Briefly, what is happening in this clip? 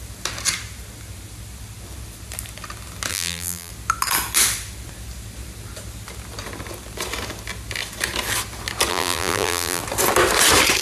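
Close-up handling of a plastic toy makeup palette.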